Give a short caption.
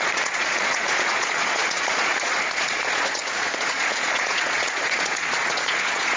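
Steady applause from a large audience, many hands clapping densely and evenly.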